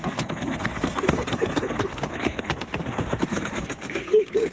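Wrapping paper crinkling and tearing as a dog rips open a wrapped present with its mouth: a continuous crackle of many small rustles and rips. A few short voiced sounds come about one and a half seconds in and again near the end.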